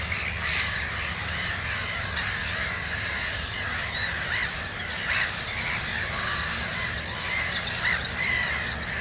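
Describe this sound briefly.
Black-headed gull colony calling: many short cries overlapping continuously.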